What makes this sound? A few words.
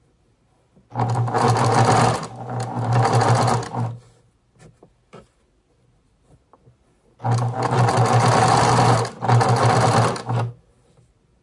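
sewing machine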